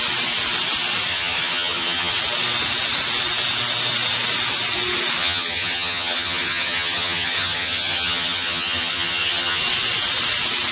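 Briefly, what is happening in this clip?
Design Technology Incorporated ultrasonic cleaner running, cleaning a small-engine carburetor in its heated bath. It makes a steady hiss with a faint low hum under it.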